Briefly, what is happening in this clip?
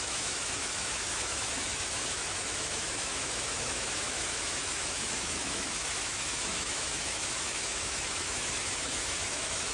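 Steady, even rushing noise with no change in level, with faint brief murmurs of distant voices a few times.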